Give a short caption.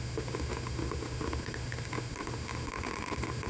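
Pointed calligraphy dip-pen nib scratching faintly on paper while writing a Copperplate lowercase a.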